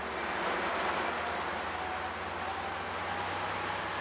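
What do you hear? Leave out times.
Amtrak passenger cars rolling past on the tracks: a steady, loud rumble of steel wheels on rail, with a faint high whine slowly rising in pitch.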